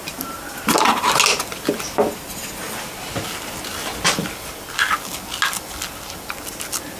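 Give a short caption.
Intermittent knocks and clinks of cookware and utensils being handled, with quiet gaps between.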